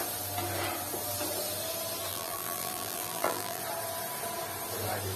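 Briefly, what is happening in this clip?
Onion and spice masala sizzling in hot oil in a nonstick pan while being stirred with a plastic spatula, with a few short scrapes of the spatula. The spices are being fried (bhuna) until the oil separates.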